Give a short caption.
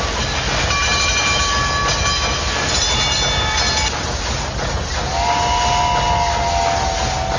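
A train running with a steady rhythmic chugging.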